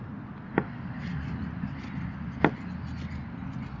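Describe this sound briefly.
Rustling handling noise from a hand-held helicopter kite being carried.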